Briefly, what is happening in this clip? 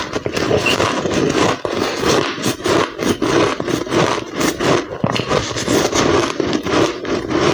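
Close-miked mouth biting and chewing blended white ice: a dense, unbroken run of rapid crunches.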